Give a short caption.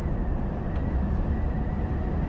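Volvo FH truck cruising at about 80 km/h, heard inside the cab: a steady low rumble of driving noise with a faint high whine.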